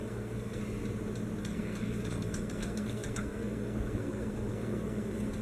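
Encon Casanova ceiling fan running at speed: a steady motor hum with the rush of air from the turning blades. A run of faint ticks sounds between about one and a half and three and a half seconds in.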